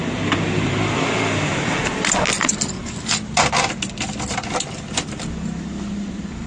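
Car door latch clicking open, then a bunch of keys jangling with sharp clicks as the key goes into the Renault Twingo's ignition and is turned to the on position, before cranking.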